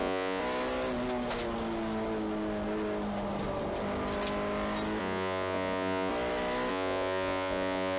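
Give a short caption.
Honda S2000 race car's four-cylinder engine heard from inside the cabin on track, its pitch climbing under full throttle and dropping abruptly several times at braking and gear changes.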